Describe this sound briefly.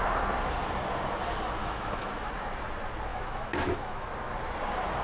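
Commercial blender blending a green fruit drink.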